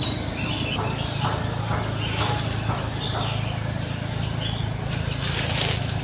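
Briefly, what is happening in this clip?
Steady high-pitched insect chorus in the forest.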